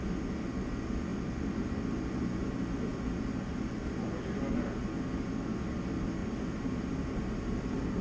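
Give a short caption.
A steady mechanical hum, even and unchanging, with a few faint snatches of distant talk.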